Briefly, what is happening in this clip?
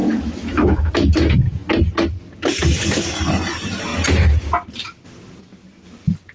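Irregular knocks, bumps and clicks of someone moving through a passenger train's vestibule and corridor, over a low rumble.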